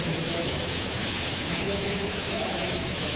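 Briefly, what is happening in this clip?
Chalk being wiped off a blackboard: repeated rubbing strokes making a dry hiss, over a low steady hum.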